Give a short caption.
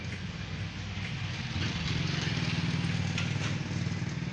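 Street traffic, with a motor vehicle engine running steadily close by.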